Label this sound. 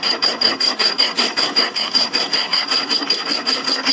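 milling machine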